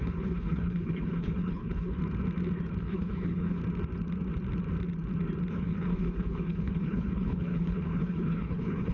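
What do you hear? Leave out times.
Steady wind and road rumble picked up by a bicycle-mounted action camera while riding, a constant low drone with no let-up.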